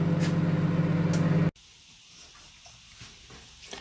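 Steady electrical hum from a kitchen appliance, cutting off abruptly a little under two seconds in, followed by faint room tone with a few light clicks.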